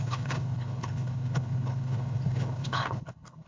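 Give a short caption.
Small clinks and knocks of a glass beer bottle and tableware being handled over a steady low hum.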